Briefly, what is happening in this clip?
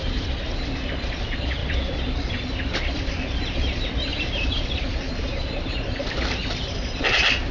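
Eurasian magpie chattering.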